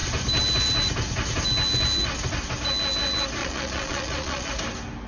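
A Toyota Corolla's four-cylinder engine cranking on the starter for about five seconds without catching, then stopping. It is a no-start: the cylinders are flooded with gasoline, and compression is low in all four, blamed on a failed head gasket.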